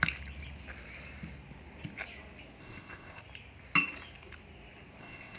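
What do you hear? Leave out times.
Hands mixing wet semolina and curd batter in a glass bowl: soft wet squishing with irregular clicks and clinks against the glass.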